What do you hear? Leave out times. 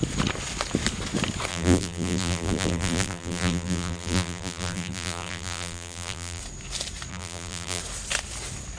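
Fast footsteps crashing through forest undergrowth.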